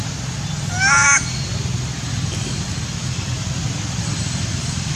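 A long-tailed macaque gives one short cry that bends in pitch, about a second in, over a steady low rumble.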